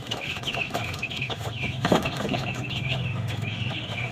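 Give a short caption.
A brood of young white Thai game chickens (Khao Chee) peeping constantly, many high cheeps overlapping, with occasional scuffling knocks as the birds move about.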